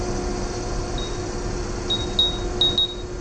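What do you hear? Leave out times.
Japanese furin wind chimes, several of them glass bells, tinkling irregularly as the breeze moves their paper strips.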